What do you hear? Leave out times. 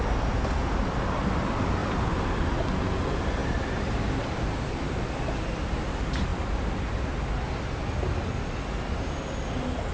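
Busy city street ambience: a steady rumble of road traffic, cars and buses passing.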